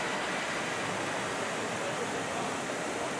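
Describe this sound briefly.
Steady rush of splashing water, an even wash of noise that holds at one level without let-up.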